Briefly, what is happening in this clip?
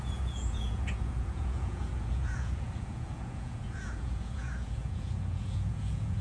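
Grackles calling, many short harsh calls in quick succession, over a steady low rumble.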